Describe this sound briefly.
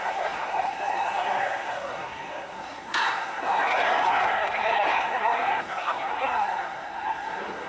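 Voices calling out around a baseball field throughout, broken by sharp pops of pitched balls smacking into the catcher's mitt.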